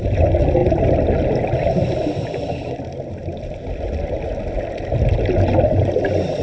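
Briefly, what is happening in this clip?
Scuba divers breathing through their regulators underwater, heard through the camera's housing.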